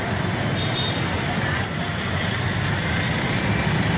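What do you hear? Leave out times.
Steady roadway noise from a gridlocked city street of idling jeepneys, buses, cars, tricycles and motorcycles: a continuous low engine rumble with a few brief faint high tones.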